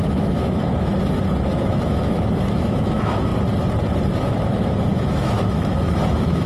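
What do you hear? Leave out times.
Car driving steadily along the road, heard from inside the cabin: even engine and tyre noise with a faint steady whine over it.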